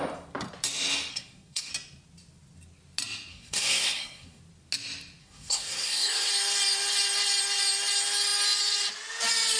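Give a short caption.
Hand metalwork on a rusty 19th-century iron padlock.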